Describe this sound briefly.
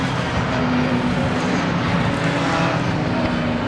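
Engines of Porsche racing cars running through a corner, several cars heard at once.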